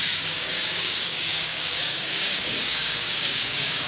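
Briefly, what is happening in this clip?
A duster rubbed over a chalkboard in quick, repeated back-and-forth strokes, erasing chalk writing.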